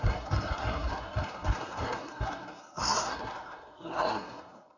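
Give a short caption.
Bridgeport milling machine's end mill cutting the plastic body of a Bug-A-Salt gun, an uneven grinding with low knocks as the work is fed through the cut.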